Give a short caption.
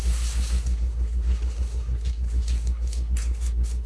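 Paintbrush dabbing and stroking paint in quick, repeated strokes.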